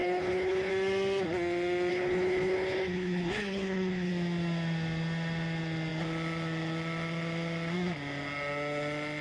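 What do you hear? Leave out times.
Aprilia RS125's two-stroke single-cylinder engine, bored out to 144cc with an HTM Racing kit, running hard at high revs on a racing lap. The pitch steps up and drops at each gear change.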